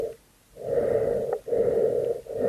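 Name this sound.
snorkel breathing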